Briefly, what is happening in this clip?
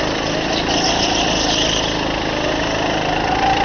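Go-kart engine running under load through a lap.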